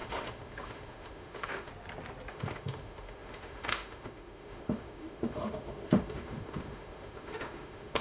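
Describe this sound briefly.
Bundle of thin bare twigs rustling and clicking against each other and a hard tabletop as it is gathered and arranged by hand, in irregular crackles.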